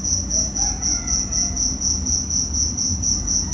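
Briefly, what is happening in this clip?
Steady, high-pitched insect trill pulsing rapidly, with a few brief calls over it.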